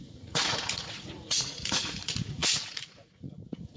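Three sharp air rifle shots about a second apart on a firing line, the last the loudest.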